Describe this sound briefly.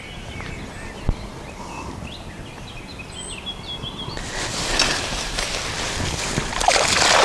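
A fishing keep net being drawn out of a river, with water pouring and sloshing out of the mesh.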